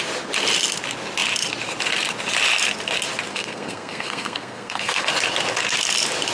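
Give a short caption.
Irregular crinkling of a small plastic bag of sequins being handled and opened.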